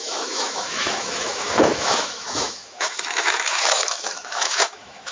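Silk and jute tissue sarees rustling and crinkling as they are gathered up, moved and laid out on a tiled floor, in short uneven rushes with a few sharper swishes.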